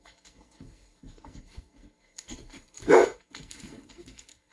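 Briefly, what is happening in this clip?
Akitas and a spotted dog playing on a wooden floor, scuffling with clicking claws.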